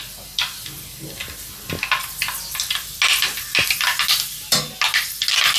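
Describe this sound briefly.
Mustard seeds popping and spluttering in hot oil in an earthen chatti.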